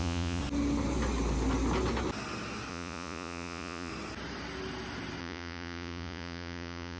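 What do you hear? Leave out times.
Diesel engine of a tracked hydraulic excavator running close by, steady and loud.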